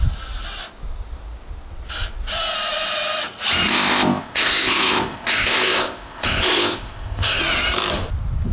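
Cordless drill driving screws into wooden window trim in about six short runs, each a second or less, the motor's whine wavering in pitch as each screw goes in. Wind rumbles on the microphone between runs.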